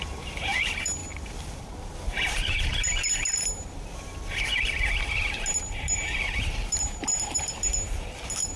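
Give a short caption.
Spinning reel cranked in short bursts while a hooked fish is reeled in: a light whirring from the reel, with small metallic clicks and ticks.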